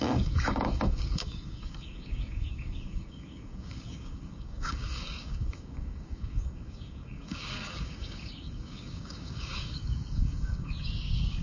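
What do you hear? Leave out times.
Lew's Speed Custom Pro baitcasting reel cranked in short spurts as a jig is worked back, over a steady low rumble.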